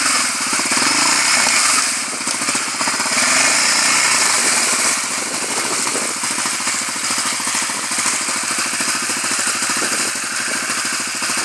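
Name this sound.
ATV engine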